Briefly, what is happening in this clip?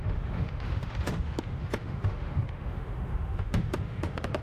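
Aerial fireworks bursting in a dense, continuous barrage: a steady low rumble of booms with many sharp cracks over it.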